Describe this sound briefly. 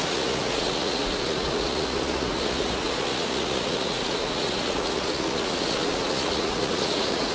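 Wind blowing through a forest canopy.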